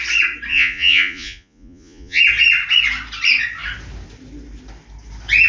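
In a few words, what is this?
budgerigar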